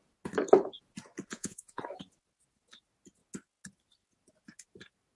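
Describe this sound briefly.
Typing on a computer keyboard, picked up by the computer's own microphone.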